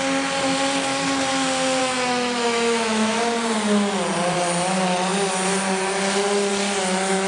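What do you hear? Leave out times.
Pro stock pulling tractor's turbocharged diesel engine at full throttle, hauling the weight-transfer sled down the track.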